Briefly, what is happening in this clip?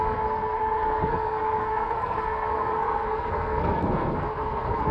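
RadRover electric fat-tire bike cruising at a steady speed: a steady whine from the bike with wind rumbling on the action camera.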